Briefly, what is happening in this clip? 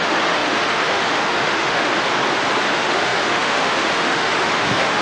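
A steady, even rushing noise that holds at one level with no distinct events.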